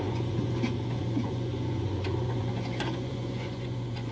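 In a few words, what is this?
backhoe engine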